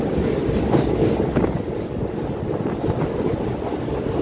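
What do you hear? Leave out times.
Train running on the rails, heard from aboard the moving train: a steady rumble of wheels on track with scattered clicks from rail joints.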